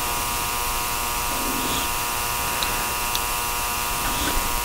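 Steady faint electrical buzz, with a couple of faint small ticks about three seconds in.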